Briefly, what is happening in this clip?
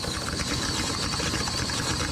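Vacuum pump motor running steadily, pulling a vacuum on a Ford engine's crankcase so the oil stays in while the drain plug is out.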